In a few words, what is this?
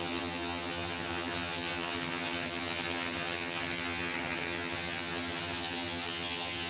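waterfall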